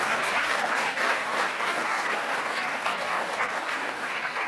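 Audience applauding steadily in a lecture room, easing off slightly near the end.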